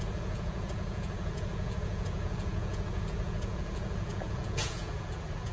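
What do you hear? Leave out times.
Heavy diesel machinery running steadily: the diesel-hydraulic drive of a Komptech Nemus 2700 trommel screen and a Doosan excavator working alongside, a deep even rumble.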